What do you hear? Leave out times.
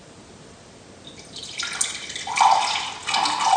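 Coffee poured from a glass coffee-maker carafe into a ceramic mug.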